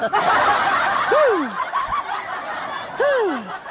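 People laughing and chattering. Twice, about one and a half seconds in and again near the end, a call slides down in pitch like a falling hoot.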